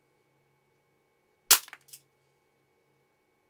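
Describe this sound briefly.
Walther CP88 Competition CO2 air pistol firing .177 pellets.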